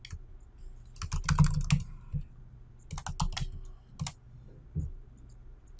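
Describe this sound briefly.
Typing on a computer keyboard: short runs of quick keystrokes.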